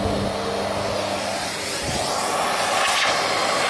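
Canister vacuum cleaner running with its suction turned up, a steady rushing whoosh. Near the end the rushing grows louder in two short surges as the hose tube is put to a pushed-in woofer dome to suck it back out.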